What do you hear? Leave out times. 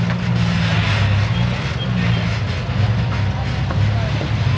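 Off-road rock crawler's engine running and revving unevenly, its pitch stepping up and down, over a constant hiss.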